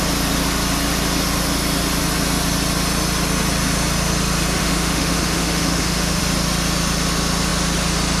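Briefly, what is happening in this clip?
Wood-Mizer LT40 band sawmill running, its engine working under load as the band blade cuts through a cherry log.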